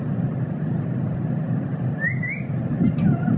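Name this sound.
parakeet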